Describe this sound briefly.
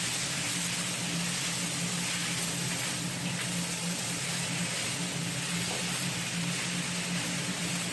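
Cabbage, carrot and white beech mushrooms sizzling in a wok on high heat as they are stir-fried with a wooden spatula, over a steady low hum from the range hood fan.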